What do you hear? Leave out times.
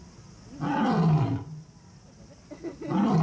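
Male lion roaring.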